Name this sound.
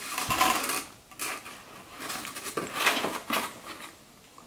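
fabric bag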